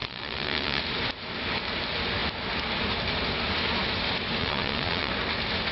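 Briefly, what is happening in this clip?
Heavy machine engine running under a steady rushing, crackling noise, typical of molten slag being dumped from a slag pot.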